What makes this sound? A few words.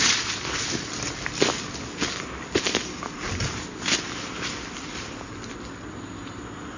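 footsteps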